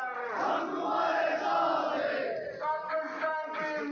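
Protesters shouting a slogan together. A single leading voice calls out at the start and again near the end, and the crowd answers in unison in between.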